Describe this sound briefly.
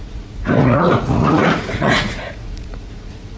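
A small dog growling and barking in short bursts.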